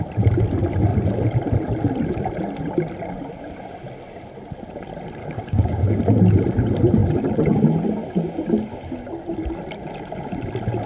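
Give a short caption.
Scuba regulator exhaust.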